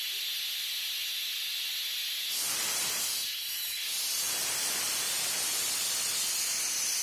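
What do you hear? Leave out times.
Loud, steady hiss of compressed air venting from a single-cylinder car-wash lift as it lowers, thinning briefly a few times.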